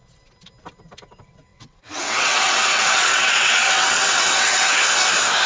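A plunge router with a dust-extractor hose attached starts up about two seconds in and runs steadily, cutting through plywood along a template. Before it, only a brief soft handling sound and a few faint clicks.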